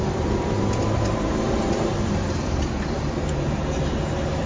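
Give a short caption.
Car engine and road noise heard from inside a moving car's cabin, steady throughout.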